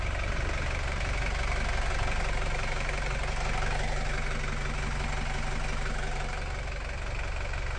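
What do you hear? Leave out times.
Volvo Penta marine diesel engine idling steadily, heard through an open engine-room hatch.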